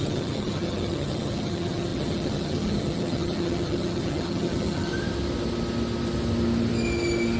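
Hydraulic scrap-metal baler running: a steady mechanical hum with a droning tone from its hydraulic pump, growing louder near the end. A brief high-pitched squeal comes about six and a half seconds in.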